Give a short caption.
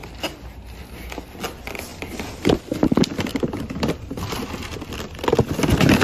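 Paper takeout bag crinkling and rustling as it is carried and set down.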